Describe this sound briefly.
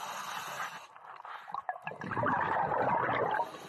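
Scuba diver breathing through a regulator underwater.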